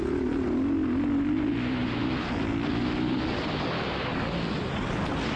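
Motocross dirt bike engine running hard at racing speed; its pitch wavers up and down with the throttle for the first few seconds, then the sound turns rougher with no clear note over the second half.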